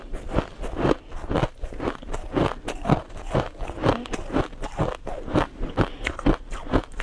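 Close-miked chewing of a mouthful of crushed shaved ice: a steady run of crisp crunches, about three a second.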